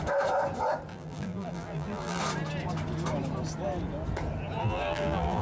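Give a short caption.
Low, unintelligible chatter of spectators at an outdoor baseball game.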